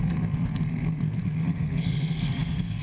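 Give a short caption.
Wind rushing over a handlebar-mounted GoPro Hero 3+ at racing speed, a steady low rumble mixed with road and tyre noise from road bikes in a pack. Over it come a few short stretches of higher-pitched buzzing ticking, typical of bicycle freewheels clicking as riders coast.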